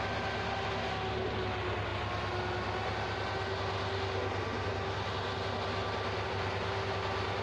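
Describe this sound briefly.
LUF 60 firefighting robot's diesel-driven turbine fan running at full power, blasting a jet of water mist: a steady, loud drone with a high whine.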